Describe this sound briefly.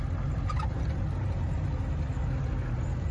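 A 4×4 jeep's engine runs steadily under load, heard from inside the cab as it drives along a rough dirt track.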